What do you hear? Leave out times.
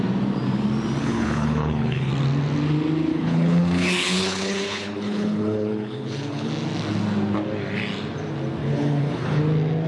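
Racing car engines revving hard and passing, their pitch climbing and dropping in steps at the gear changes.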